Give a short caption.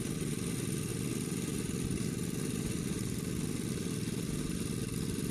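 A small engine running steadily at an even pitch as a low, continuous rumble.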